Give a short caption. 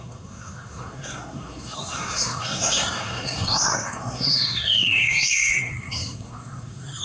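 Birds chirping: a string of short, high whistled calls that sweep downward in pitch.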